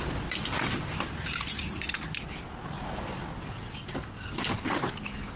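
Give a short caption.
Small steel parts and hand tools clinking and tapping on a metal workbench, in irregular sharp clicks, during hand reassembly of a diesel injection pump.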